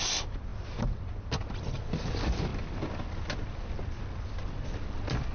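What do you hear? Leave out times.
Handling noises inside a car cabin over a low steady rumble.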